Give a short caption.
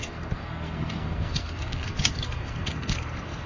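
Irregular plastic-and-metal clicks and light scraping of a windshield wiper blade being unclipped from its arm and handled, over a steady low hum.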